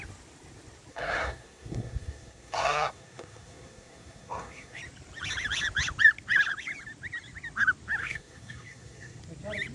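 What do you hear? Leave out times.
Domestic geese honking at close range, several separate calls.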